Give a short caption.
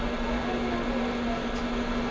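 Hot air rework station blowing steadily from its nozzle, with a constant motor hum, as it heats a capacitor to desolder it from a laptop motherboard.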